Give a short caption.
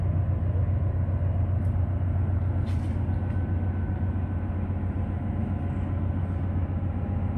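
Steady low machinery hum aboard a ship, with faint high steady whine tones over it.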